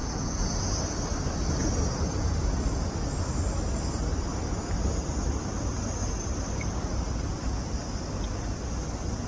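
Cicadas buzzing steadily as one continuous high drone, over a low steady rumble of outdoor background noise.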